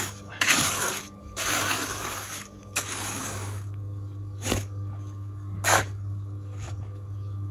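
Trowel scraping over stiff black concrete mix in a step form, in rough back-and-forth strokes about once a second. Near the middle the scraping stops, leaving a low steady hum and two sharp clicks.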